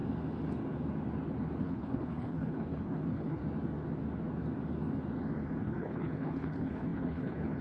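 Steady low background hum that holds at one level throughout, with no clear events in it.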